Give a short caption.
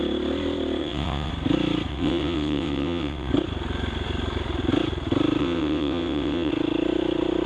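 Yamaha YZ dirt bike engine running under way on a trail, its revs rising and falling with the throttle.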